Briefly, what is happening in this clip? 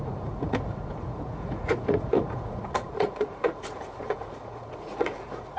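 Scattered plastic clicks and knocks as a scooter's plastic body panel is pried up and handled.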